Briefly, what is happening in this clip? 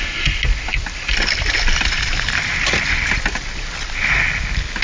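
Water sloshing and lapping against a drifting jet ski's hull, in recurring washes, over a low rumble of wind on the microphone. Scattered small clicks and knocks come from handling fishing gear.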